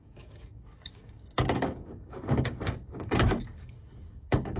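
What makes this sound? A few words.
wrench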